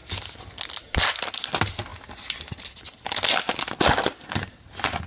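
Foil trading-card pack wrapper being torn open and crinkled by hand, with irregular crackling and sharp rips about a second in and again around four seconds in.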